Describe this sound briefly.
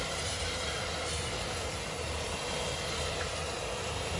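Steady rumbling noise with a constant hum running under it.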